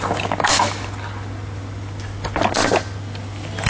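A few scattered sharp knocks and clicks of a camera being handled, getting busier near the end as it is picked up, over a steady low hum.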